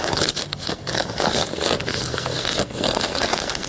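Plastic bag of potting soil crinkling and rustling with many small crackles as it is shaken out and handled over a pot, with the soil spilling in.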